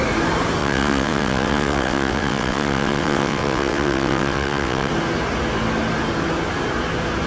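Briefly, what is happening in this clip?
New York City subway B train pulling out of a station and accelerating.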